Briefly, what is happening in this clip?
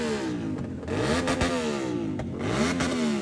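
Sport motorcycle engine revved over and over, about six blips with the pitch rising and falling each time. After an abrupt cut, motorcycle engines run steadily with a rapid even beat.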